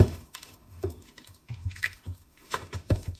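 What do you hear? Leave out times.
Kitchen tongs tossing sauce-coated spaghetti in an Instant Pot's stainless-steel inner pot: irregular clinks and taps of metal on the pot's side, with wet squelching of the noodles and sauce.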